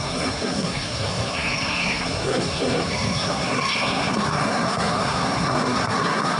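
Rural field ambience: a steady high-pitched insect drone, with short animal chirps and calls sounding over it now and then.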